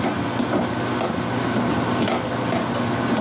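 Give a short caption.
Commercial spiral dough mixer running: a steady motor hum with a continuous rattle as the spiral hook turns through flour in the steel bowl.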